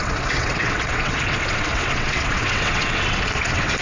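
Thick masala gravy simmering in a kadai: a steady bubbling hiss with scattered small pops.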